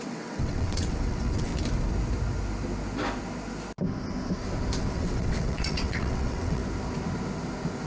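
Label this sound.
metal parts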